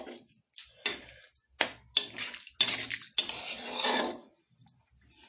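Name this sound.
pouring water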